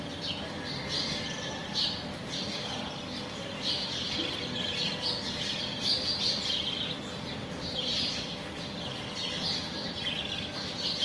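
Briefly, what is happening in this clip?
Birds chirping and calling repeatedly in the background.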